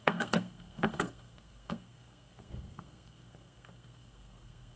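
Sharp clicks and taps of an ESR meter's alligator-clip test leads being handled and clipped onto capacitor points on a circuit board: two quick clusters in the first second or so, a single click near two seconds, then a few lighter ticks.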